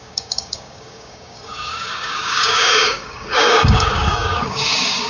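Three quick mouse clicks, then a person's breathing close to the microphone: three breathy stretches, with a low bump on the microphone near the middle.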